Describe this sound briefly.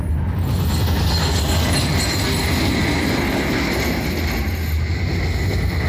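Czech Railways passenger coaches rolling past at close range: a loud, steady rumble of steel wheels on the rails.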